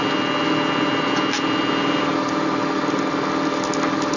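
Steady workshop hum with a single sharp click about one and a half seconds in and a few faint ticks later, from the air cleaner housing and a small wrench being handled on a small engine.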